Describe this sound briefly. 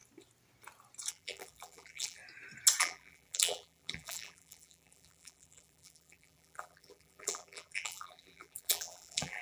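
A person biting and chewing a grilled chicken bacon ranch flatbread, faint wet mouth clicks and crackles in irregular clusters with quieter pauses between.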